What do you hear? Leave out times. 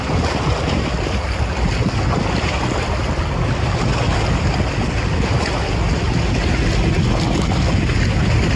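Steady wind noise on the microphone, with choppy lake water lapping against a bass boat's hull.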